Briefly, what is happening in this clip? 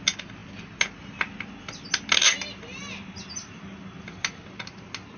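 Irregular light metallic clicks and clinks of small bolts being handled and fitted by hand into a motorcycle engine's side cover.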